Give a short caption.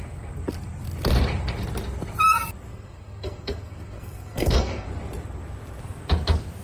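BMX bike riding a skatepark ramp: tyres rolling over the concrete and ramp surface, with several heavy thuds as the wheels hit the ramp.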